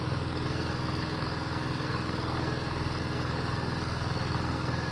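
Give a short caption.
Small single-cylinder engine running steadily, belt-driving a generator that feeds an electric stick welder; the crackle and hiss of the welding arc run over the engine.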